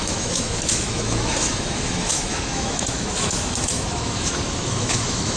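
Busy street ambience: a steady wash of traffic and crowd noise with scattered sharp clicks, cutting out abruptly for a moment near the end.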